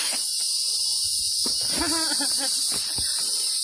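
Steady high-pitched drone of an insect chorus, with a short wavering voice-like sound about halfway through and a couple of light knocks.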